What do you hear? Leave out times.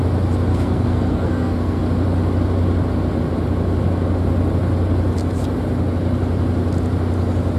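An engine running steadily nearby, a low even hum that holds level throughout.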